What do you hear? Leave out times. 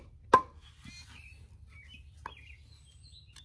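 Rubber mallet knocking on a wooden 2x4 frame, tapping glued dowel joints home: scattered single knocks and quick pairs.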